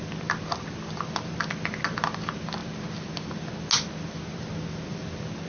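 Small plastic clicks and taps from a Lip Smacker Minnie Mouse lip balm being handled, then one sharp snap about three and a half seconds in as its Minnie-head cap is pressed back on.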